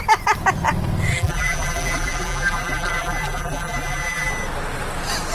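Street traffic noise with a steady high-pitched beep-like tone held for about three seconds, starting about one and a half seconds in. A brief voice at the very start.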